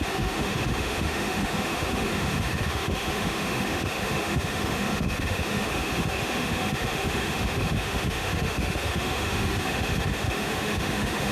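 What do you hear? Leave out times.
Cockpit noise of a KC-135 tanker's four jet engines together with the cockpit air conditioning: a low rumble with two steady whining tones.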